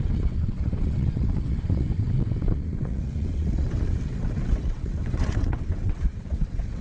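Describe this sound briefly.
Santa Cruz Megatower mountain bike running down a dirt trail: wind buffeting the GoPro's microphone mixed with tyre noise and chain and frame rattle.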